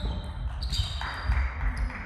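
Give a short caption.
Table tennis balls clicking off tables and bats at several tables around a sports hall: irregular sharp ticks with brief high pings, over murmuring voices.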